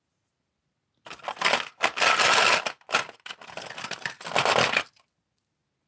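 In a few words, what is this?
plastic toys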